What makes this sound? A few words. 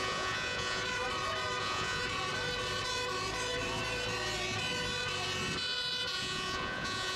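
siren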